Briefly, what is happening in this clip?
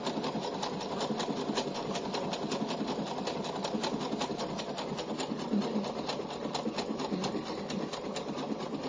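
Electric sewing machine running steadily, the needle mechanism ticking in a fast, even rhythm as it sews a selected pattern stitch.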